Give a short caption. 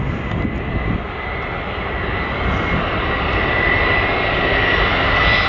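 Airbus A320-211's CFM56 jet engines on final approach, a steady high whine over a rumble that grows sharper as the aircraft comes in low overhead.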